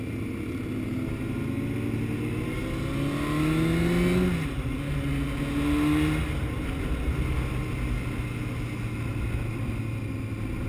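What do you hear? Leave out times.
Honda CBR600F's inline-four engine accelerating.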